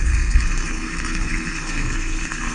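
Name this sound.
trolling motor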